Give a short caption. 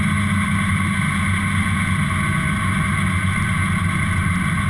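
Classic car's engine running steadily as the car rolls slowly, picked up close by a camera mounted on its hood.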